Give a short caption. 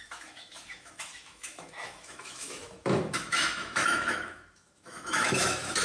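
Dishes being washed by hand in a stainless steel sink: irregular clinking and clattering of plates and bowls, with running tap water splashing over them.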